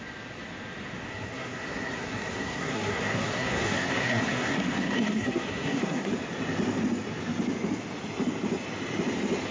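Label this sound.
freight train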